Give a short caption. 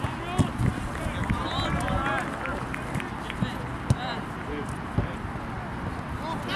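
Players shouting and calling to each other across an outdoor football pitch, the words not clear, over steady outdoor noise. A few sharp thumps of the ball being kicked stand out.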